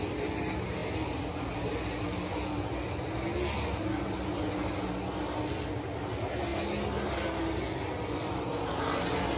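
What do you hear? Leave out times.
A field of 410 sprint cars racing, their methanol-burning V8 engines running flat out in layered overlapping engine notes.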